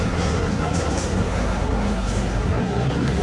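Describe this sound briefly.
Inside a moving bus: the engine's drone and road noise, with the body and fittings rattling and a faint whine that rises and falls as the bus changes speed.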